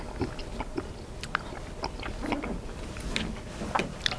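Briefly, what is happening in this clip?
Close-miked chewing of a mouthful of Stouffer's Bowl-Fulls Southwest-style mac and cheese, with short wet mouth clicks scattered irregularly throughout.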